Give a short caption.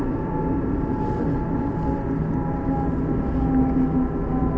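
Interior running noise of an electric S-Bahn commuter train: a steady low rumble with the traction motors' whine.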